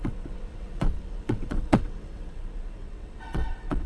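Computer keyboard being typed on: about ten separate, irregularly spaced keystroke clicks as a command is entered. A short steady tone sounds under the last few keystrokes near the end.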